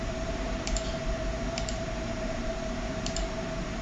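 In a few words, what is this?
computer clicks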